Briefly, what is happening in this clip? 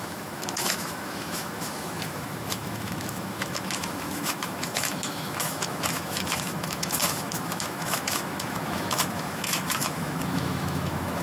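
Plastic Rubik's cube layers clicking and clacking as they are twisted quickly by hand, in faint irregular runs of clicks.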